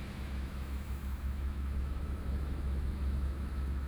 Beibin Park, Hualien City - Sound of the waves
Cloudy day, Sound of the waves, Binaural recordings, Sony PCM D50+ Soundman OKM II
Hualian City, 花蓮北濱外環道, 5 November 2013